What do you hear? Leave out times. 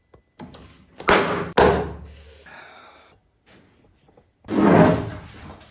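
Knocks and thumps of a white mould board being worked loose and lifted off a cast epoxy table.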